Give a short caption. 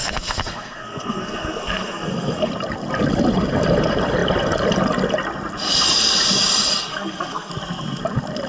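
Scuba diver breathing through a regulator underwater.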